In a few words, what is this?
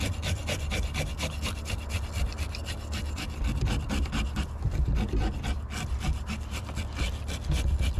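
fish scaling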